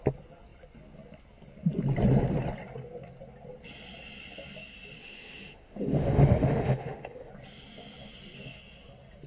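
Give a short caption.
A scuba diver breathing through a demand regulator underwater.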